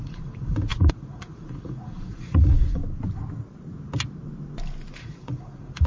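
Knocks and thumps on a fishing kayak's hull as a standing angler shifts his footing and works the rod, over a faint low hum. About four sharp knocks, the loudest near two and a half seconds in.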